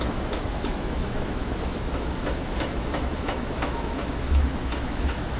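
Light, irregular clicks, a dozen or so, coming more often in the second half, over a low steady rumble.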